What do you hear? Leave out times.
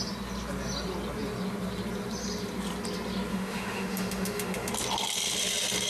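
A run of small hard clicks.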